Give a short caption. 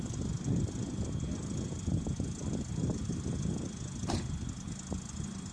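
Tracker's engine revving hard in two bursts, pitch rising and falling, with a hiss from the rear wheels spinning in sand as the two-wheel-drive SUV strains on a tow strap to pull a stuck pickup. Before the revs, a low uneven rumble with a couple of single knocks.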